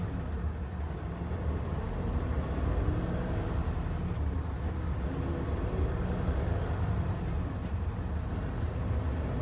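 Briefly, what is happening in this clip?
Cab interior of a new-model Hino Profia truck on the move: steady diesel engine rumble and road noise.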